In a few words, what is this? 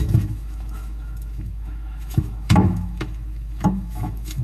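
handling noise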